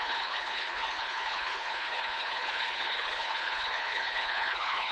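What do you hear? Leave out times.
Cessna 140A's piston engine and propeller droning steadily in the cockpit during the climb-out after takeoff, with a steady high whine over the drone.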